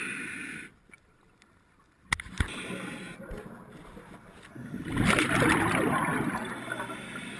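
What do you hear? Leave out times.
Scuba breathing heard underwater: air drawn through a regulator and rushing bubbles of exhaled air, in a slow repeating breath cycle. A few sharp knocks fall between the breaths.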